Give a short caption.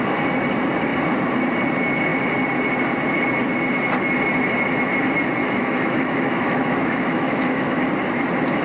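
Electric passenger train running at speed, its wheels rolling over the rails in a steady, even rush of noise.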